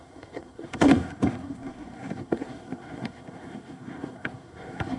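Irregular rustling with scattered sharp clicks and taps, the loudest about a second in.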